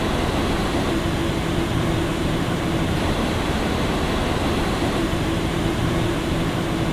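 The ID-Cooling FrostFlow X 240 AIO cooler's stock fans running steadily, a fairly high-pitched whoosh of air with a faint steady tone underneath. The fans are loud enough to drown out most of the RTX 3080 graphics card's fan whine.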